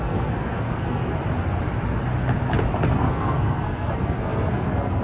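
City street traffic: a steady hum of cars passing below, with two faint clicks about halfway through.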